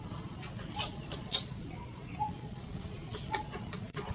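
A few short, shrill animal calls in quick succession about a second in, the loudest sounds here.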